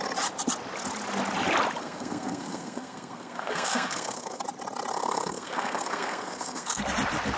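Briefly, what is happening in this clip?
Coloured pencil shading on paper: faint, irregular scratchy strokes, some of them longer swells.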